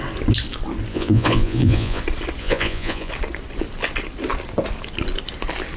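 Close-up mouth sounds of biting into and chewing pizza slices, with scattered small clicks and crunches.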